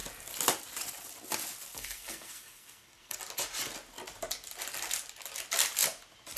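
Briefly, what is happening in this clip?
Trading card pack wrappers being crinkled and torn open.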